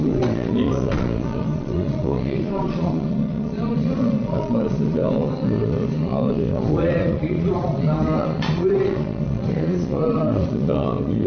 Wels, Österreich - bierbeisl
bierbeisl wels bahnhof
1 February, 22:53